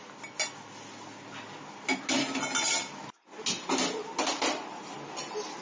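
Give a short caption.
Stainless-steel kitchen vessels clattering and clinking against each other: a series of sharp, irregular knocks in clusters.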